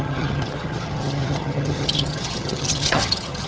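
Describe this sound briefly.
Tamaskan dog at rough play, making short dog vocalisations, amid scattered sharp clicks and knocks.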